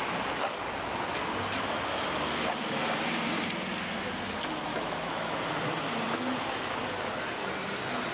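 Busy street ambience: a steady wash of road traffic from cars driving along a cobbled street, with faint voices of passers-by.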